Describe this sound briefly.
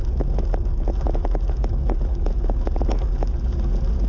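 Steady wind buffeting the microphone of a moving bicycle rider, a loud, low rumble.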